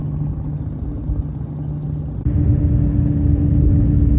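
Small outboard motor running steadily at speed, pushing an aluminum jon boat under the load of a dinghy in tow, with a low rumble. About halfway through its steady tone steps higher.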